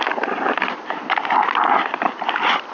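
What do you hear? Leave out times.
Plastic bottle crackling and crunching as dogs bite and tug at it, in quick irregular crackles.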